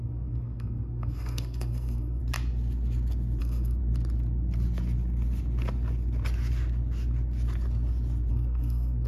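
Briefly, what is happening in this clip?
Paper banknotes rustling and a clear plastic binder pouch crinkling as bills are handled and slid into it.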